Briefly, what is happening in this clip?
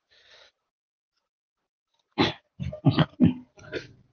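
A person eating fuchka (pani puri), with close-miked crunching and chewing in quick, irregular bites.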